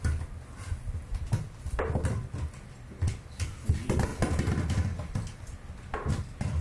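An empty plastic drink bottle being batted and pushed by a cat across a wooden floor: irregular hollow knocks, clatters and scrapes of the plastic on the boards.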